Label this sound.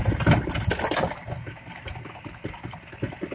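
stand mixer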